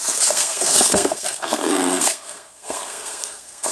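Cardboard and plastic packaging rustling and scraping as a boxed Funko Pop figure is worked out of its box, with a sharp snap about a second in.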